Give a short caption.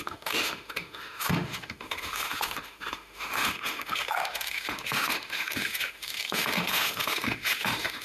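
Unboxing handling noise.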